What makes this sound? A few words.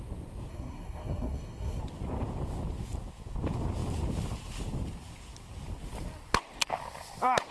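wind noise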